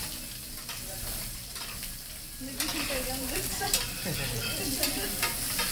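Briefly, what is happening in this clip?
Lobster meat sizzling steadily in a hot stainless steel frying pan, with the clink and scrape of metal tongs turning the pieces and the pan being shaken.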